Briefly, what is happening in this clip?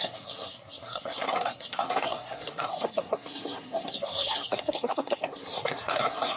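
Chickens in a coop calling: a steady stream of short, high, falling peeps over lower clucking.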